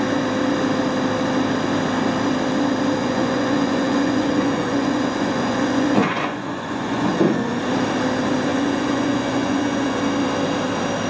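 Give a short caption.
Caterpillar TL943C telehandler's diesel engine running steadily with a constant whine while its hydraulic boom is lowered.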